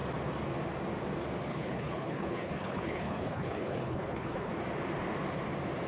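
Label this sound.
jet engine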